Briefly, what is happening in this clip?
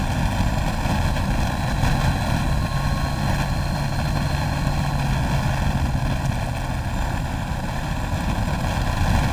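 Motorcycle riding at speed.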